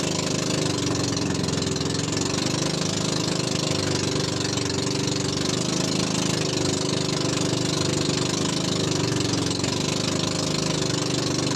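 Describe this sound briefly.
A small fishing boat's engine runs steadily at an even pitch while the boat is under way.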